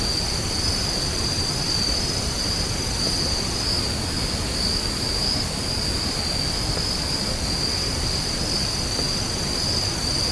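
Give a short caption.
An insect chorus of crickets trilling without a break in one high band.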